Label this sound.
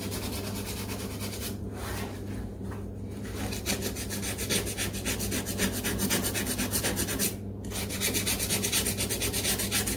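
sandpaper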